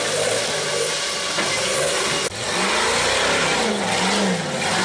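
Off-road rock-crawler buggy engine revving hard under load as it climbs rocks, with a steady gritty noise of spinning tyres and flying dirt. After an abrupt cut about halfway through, another buggy's engine revs up and down in quick surges, a little under twice a second.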